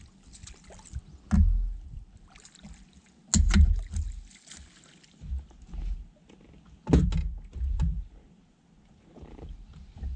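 Hollow thumps and knocks on a fishing boat's deck and hull as gear such as a landing net is handled, several of them spaced a second or two apart, the loudest about one, three and seven seconds in.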